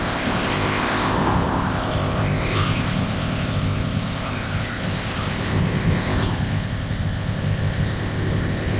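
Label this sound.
traffic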